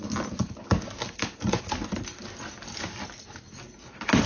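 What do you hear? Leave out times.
Unpacking a large parcel by hand.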